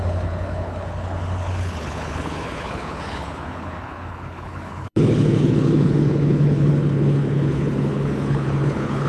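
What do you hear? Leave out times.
Car engines driving slowly past one after another, in several clips joined by abrupt cuts: a C3 Corvette's V8 with a low steady note.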